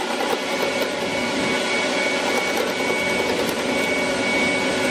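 A dust extractor running steadily under the cutting noise of a bowl gouge rough-turning an ironbark blank spinning on a wood lathe at about 600 RPM.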